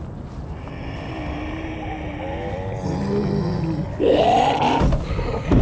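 Low guttural groaning and moaning from people acting as zombies, swelling into one loud moan about four seconds in, with a sharp thump near the end.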